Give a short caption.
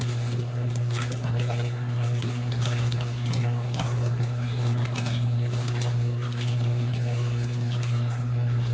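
Plastic spoon stirring jello powder into hot water in a stainless steel bowl: liquid sloshing and swirling, with many light taps and scrapes of the spoon against the metal, over a steady low hum.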